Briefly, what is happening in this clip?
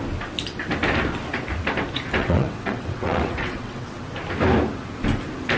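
Eating by hand: irregular wet smacks and clicks of chewing and of fingers working eba into egusi soup in a bowl.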